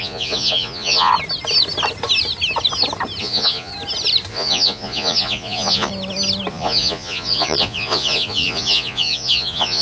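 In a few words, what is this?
chicks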